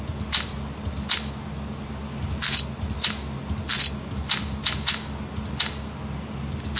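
About fifteen sharp clicks at uneven intervals as betting chips are placed on an online roulette table, over a low steady hum.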